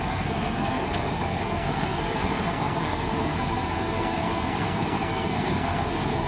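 John Deere 5310 tractor's three-cylinder diesel engine running steadily under load, driving a tractor-mounted harvester that is cutting tall, tough corn stalks. A dense, even mechanical drone with a steady whine in it, and no sudden knocks or changes.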